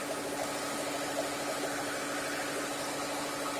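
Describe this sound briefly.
Pulverizer-type flour mill running steadily while grinding grain into flour: a constant hum under a dense, even rattle.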